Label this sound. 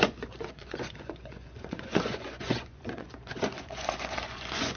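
paper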